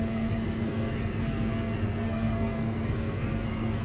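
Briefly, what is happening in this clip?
Tractor engine running steadily under load, heard from inside the cab, a constant drone with a higher whine that fades in and out.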